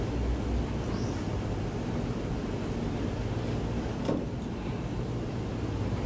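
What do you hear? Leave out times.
Steady low rumble of room background noise, with a few scattered soft knocks and clicks.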